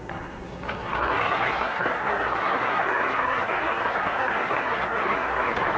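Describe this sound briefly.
Congregation applauding.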